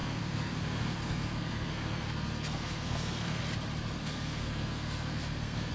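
Heavy diesel engine of a concrete mixer truck running steadily at idle, with a few faint scrapes of rakes working wet concrete.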